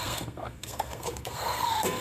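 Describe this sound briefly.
Plastic clicks and knocks of a toy coin bank being handled, with crocodile-clip test leads being clipped onto its battery contacts and buttons pressed on a bench power supply, over a steady low hum.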